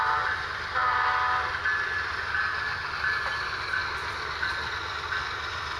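HO scale model diesel locomotive's horn sounding two blasts about a second apart, over the steady low rumble of its diesel engine sound.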